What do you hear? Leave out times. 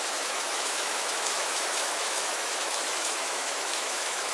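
Steady heavy rain falling: a dense, even hiss of many drops, with no change in strength.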